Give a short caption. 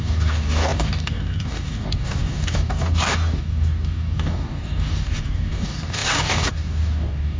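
Pieces of dry cardboard being handled and pushed into a wood firebox, rustling and scraping in a few short spells.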